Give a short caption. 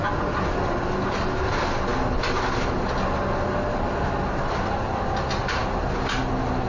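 Isuzu city bus running, heard from inside the cabin at the front: a steady engine and road drone, with a few sharp clicks from the bus's fittings.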